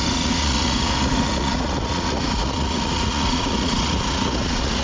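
Mercury F3.5 single-cylinder four-stroke outboard (Tohatsu-built) running at a steady, even pitch as it pushes an inflatable boat, with water splashing along the hull. It runs without stalling after a wrongly fitted extra filter, which the owner suspected of making it stall, was removed.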